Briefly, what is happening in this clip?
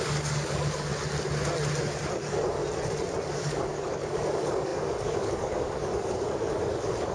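Motorised wooden river boat's engine droning steadily underway, with water rushing past the hull.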